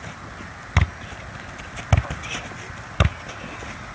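A soccer ball being kicked up in keep-ups: four sharp thuds of foot on ball, about a second apart.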